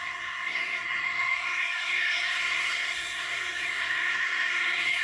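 Domestic cat's long, drawn-out yowl (caterwaul), held for seconds and wavering slightly in pitch every second or so: a territorial threat toward another cat on the other side of a glass door.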